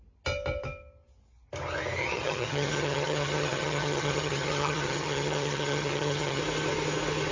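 A short ringing clink about half a second in, then an electric kitchen mixer starts about one and a half seconds in, rises in pitch as it comes up to speed and runs at a steady whir while beating a ginger cake batter, stopping near the end.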